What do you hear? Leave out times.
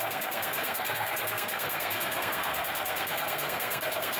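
Suspended roller coaster car climbing the lift hill, with the lift mechanism rattling steadily.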